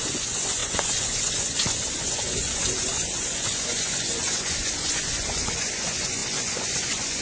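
Steady hissing rattle of gravel and small stones pouring down a scree slope in a rockslide, with a few faint clicks of single stones striking.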